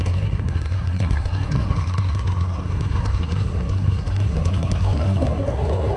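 Single-turbo air-cooled flat-six of a 1988 Porsche 911 Carrera idling steadily, a loud low rumble from the exhaust.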